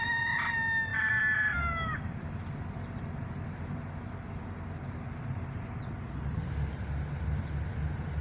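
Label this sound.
rooster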